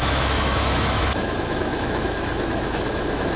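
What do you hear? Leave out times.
Massey Ferguson tractor engine running steadily with a deep drone.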